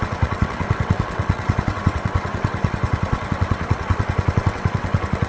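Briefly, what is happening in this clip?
A vehicle engine idling steadily, with a fast, even run of low pulses, and a thin high whine that breaks off and returns several times.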